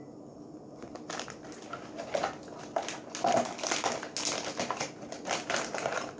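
Irregular crinkling and crackling of a Hello Panda biscuit box's packaging being handled. It starts after a quiet second or so, with the loudest crackle a little past the middle.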